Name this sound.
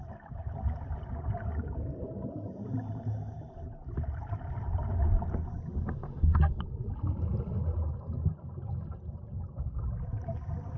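scuba bubbles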